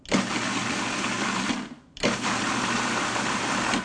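Food processor pulsed twice, the motor running about a second and a half each time with a brief stop between, chopping whole canned San Marzano tomatoes into a chunky sauce rather than a paste.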